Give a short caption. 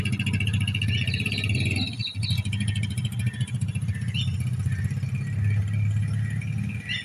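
A small motorcycle engine running as the bike pulls away and rides off.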